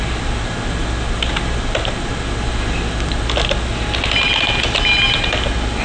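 Computer keyboard typing: a few scattered keystrokes, then a quick run of keys about four to five and a half seconds in, over a steady low hum.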